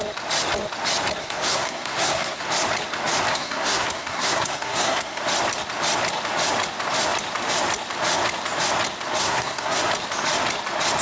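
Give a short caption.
Automatic paper cup forming machines running, with a fast, even rhythm of mechanical clacks over a steady machine hum.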